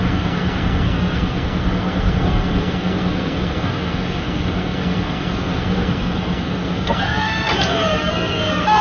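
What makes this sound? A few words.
hydraulic pump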